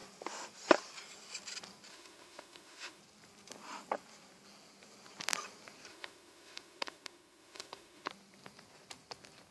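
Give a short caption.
Hive-handling noises at an open beehive.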